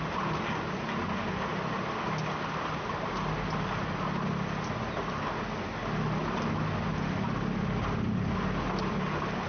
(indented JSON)
{
  "title": "rain on leaves, silence - rain on veranda",
  "description": "stafsäter recordings.\nrecorded july, 2008.",
  "latitude": "58.31",
  "longitude": "15.66",
  "altitude": "119",
  "timezone": "GMT+1"
}